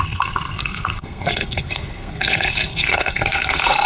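Someone sipping hot coffee from a camp mug: quiet slurps and mouth sounds with small clicks, a little busier in the second half.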